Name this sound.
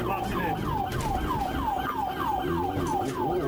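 police siren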